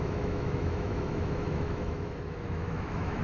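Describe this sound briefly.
Steady cabin noise of an Airbus A320neo in descent: the drone of the engines and the airflow past the fuselage, with a faint steady hum.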